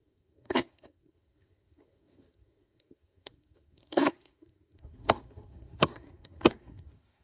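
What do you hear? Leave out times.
Knife chopping vegetables on a board.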